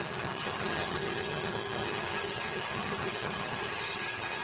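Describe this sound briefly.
Homemade table saw running with its blade cutting a wooden blank, while a DeWalt cordless drill spins the blank in a lathe jig.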